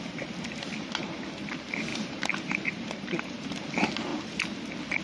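Wood campfire crackling: faint, irregular sharp pops and snaps over a low hiss from the burning wood and embers.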